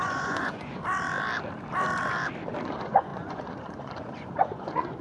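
Carrion crow cawing three times: harsh calls of about half a second each, evenly spaced. A few short sharp sounds follow.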